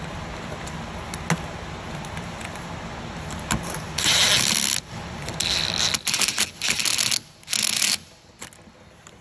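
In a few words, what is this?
cordless drill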